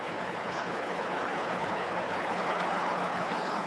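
Steady outdoor ambience of a golf course with a gallery of spectators waiting quietly around the green, a soft noise with a faint low hum under it. The chip shot's club strike does not stand out.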